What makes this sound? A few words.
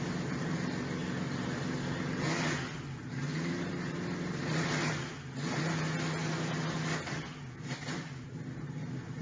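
car engine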